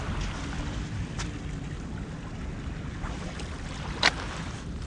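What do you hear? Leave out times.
Steady wind rushing and buffeting the microphone, with a few sharp clicks.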